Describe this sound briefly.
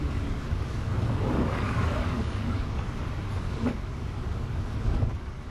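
A motorhome driving on a wet road, heard from inside the cab: a steady low engine and road rumble with tyre noise. A few short knocks come through.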